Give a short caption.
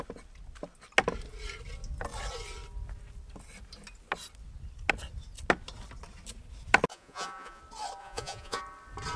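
Cleaver chopping a thin fried-egg sheet on a thick wooden chopping block.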